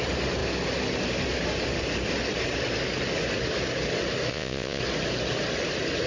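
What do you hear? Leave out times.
Steady rush of a shallow stream flowing over stones, with some low wind rumble on the microphone.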